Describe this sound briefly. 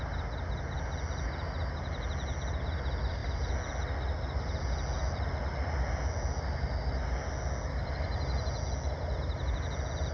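Distant waterfowl calling in a rice-field flock of tundra swans and greater white-fronted geese, over a fast, even insect chirping and a steady low rumble of wind.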